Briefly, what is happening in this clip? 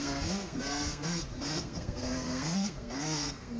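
Dirt bike engine under way, revving up and down over and over as the rider works the throttle and shifts gears.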